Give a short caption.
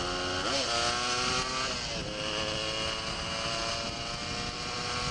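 Yamaha dual-sport motorcycle engine riding along a dirt road.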